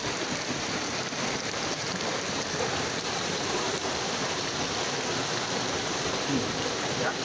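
Fast-flowing stream water rushing over rocks: a loud, steady hiss of white water.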